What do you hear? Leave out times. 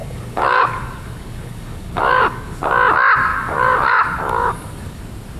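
Common ravens calling.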